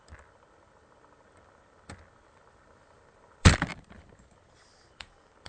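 A few light clicks and one loud thump about three and a half seconds in, which rings briefly.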